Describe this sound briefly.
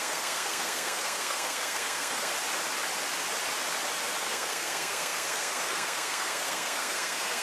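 Waterfall cascading over rock.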